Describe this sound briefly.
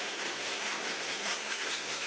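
Freight train rolling past and pulling away: steel wheels clacking over the rail joints under a dense steady rumble of cars.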